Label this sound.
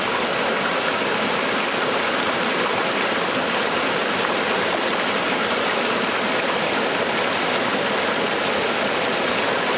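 stream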